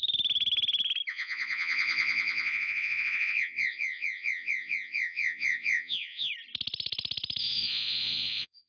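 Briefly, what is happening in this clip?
Red-factor canary singing loudly: long held whistles alternating with rapid rolling trills of evenly spaced notes.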